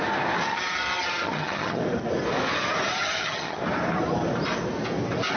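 Combat robot motors in the arena: a steady rasping din, with whines rising in pitch around the middle.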